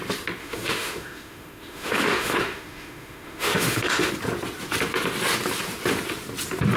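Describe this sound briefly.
Stiff brown paper crinkling and rustling in irregular bursts as a cat scrambles about inside a paper tunnel.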